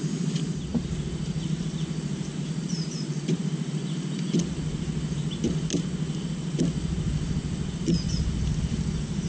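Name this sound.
outdoor ambience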